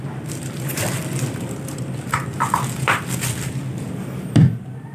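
Handling of a plastic shoe-cleaner bottle: a few light clicks and taps, then one solid knock about four seconds in as the bottle is set down on a cutting mat.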